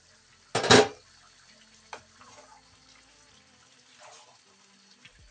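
A loud half-second clatter of an aluminium pot lid being taken off about half a second in, then a wooden spatula stirring boiling soup in the pot, with faint bubbling and a few light knocks.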